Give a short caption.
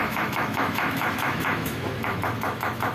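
Kitchen knife chopping vegetables on a plastic cutting board.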